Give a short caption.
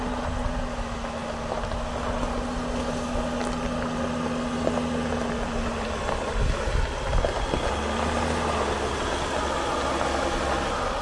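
Mercedes-Benz Sprinter 4x4 camper van driving over a rough gravel track, its diesel engine running steadily.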